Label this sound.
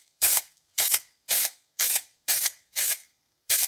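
spray can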